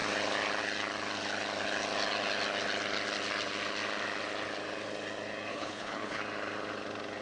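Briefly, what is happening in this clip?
Light piston helicopter's engine and rotor running steadily as it lifts off and flies past.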